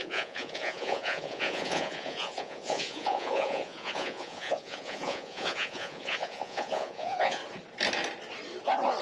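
Bulldogs moving about and jostling close to the microphone: a busy run of quick clicks, scuffs and shuffles, with dog sounds mixed in.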